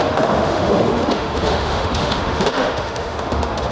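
Skateboard wheels rolling on rough street asphalt: a steady grinding rumble with a few short clacks of the board in the middle, the board running on by itself after the rider has come off it.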